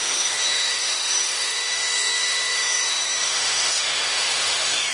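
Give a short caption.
Electric chop saw starting up and cutting through a plastic wall sleeve, a loud steady whine with the rasp of the blade in the plastic.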